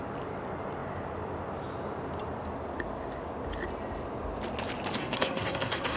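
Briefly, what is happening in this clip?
A plastic drink bottle being handled over a steady background noise.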